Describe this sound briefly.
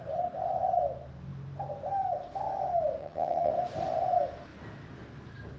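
Spotted dove (tekukur) cooing: three phrases of several coos each, with short pauses between them, over a faint steady low hum.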